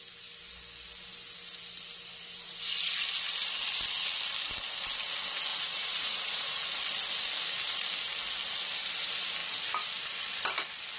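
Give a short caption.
Chopped onion and aromatics frying in a nonstick wok with a spatula scraping.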